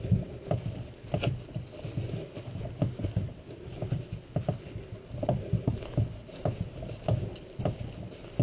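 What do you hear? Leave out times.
Footsteps on a forest trail carried up into a skin-on-frame canoe borne overhead.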